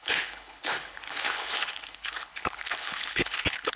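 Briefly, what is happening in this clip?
Fluffy slime being squeezed, folded and stretched by hand, giving irregular sticky crackles and pops, with a couple of quieter pauses.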